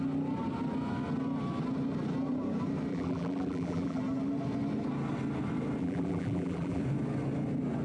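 Mud buggy's engine running loud and steady under load while its big tires churn through deep mud and water.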